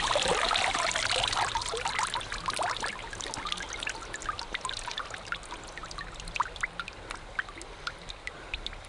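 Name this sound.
water splashing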